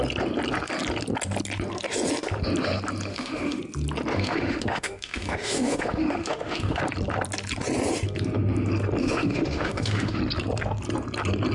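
Close-miked, wet slurping and chewing of black bean noodles in thick sauce. Several long, loud slurps come a few seconds apart, with sticky mouth clicks and smacking between them.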